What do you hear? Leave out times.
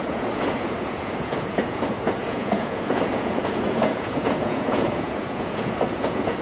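A CrossCountry High Speed Train's coaches rolling past, their wheels clicking rapidly and irregularly over the rail joints under a continuous rumble.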